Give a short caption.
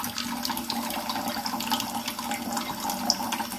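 Kitchen faucet running a thin, steady stream that splashes onto a plate below.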